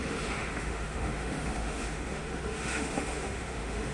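Pot of chicken and potato stew simmering in an electric cooker, a steady hiss with a low rumble underneath.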